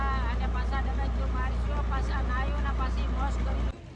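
A man talking over a steady low engine rumble. Both cut off abruptly just before the end.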